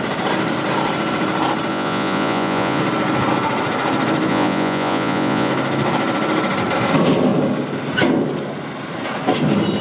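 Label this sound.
engine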